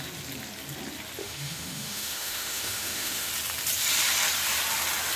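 Masala-coated fish pieces shallow-frying in oil with curry leaves in a nonstick pan: a steady sizzle that grows louder about halfway through, while wooden spatulas turn the fish.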